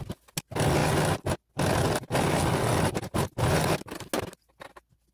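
Electric sewing machine stitching through stiff felt in several short runs, starting and stopping, the last one ending about four and a half seconds in.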